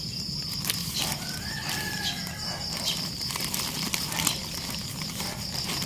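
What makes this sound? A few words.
rooster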